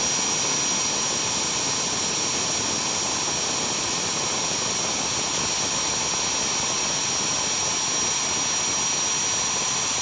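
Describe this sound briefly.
A CNC spindle motor running steadily with a high whine while a small two-flute upcut end mill takes a shallow cut in steel plate.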